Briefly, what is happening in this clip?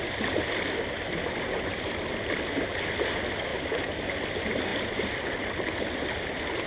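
Shallow creek water rushing steadily over rocky riffles.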